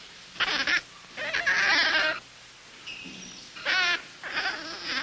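Infant rhesus monkey calling: several high, wavering cries in quick succession.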